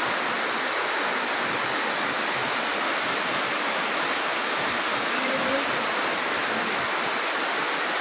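Heavy monsoon rain pouring down onto a flooded yard: a dense, steady hiss.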